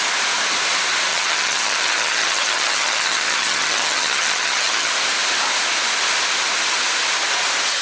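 Heavy rain falling, a loud steady hiss.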